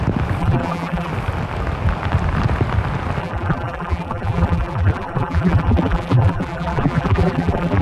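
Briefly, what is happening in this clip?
Heavy rain falling on a pond's surface: a steady hiss with many sharp, close drop strikes.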